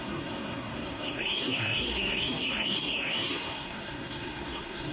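A bird singing: a quick run of about six sharply rising notes starting a second or so in, then a few thin, higher notes near the end, over a low, steady outdoor background rumble.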